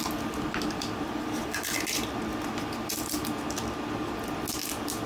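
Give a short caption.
Dry tamarind pod shells cracking and crinkling as they are peeled off by hand, in short, irregular crackles.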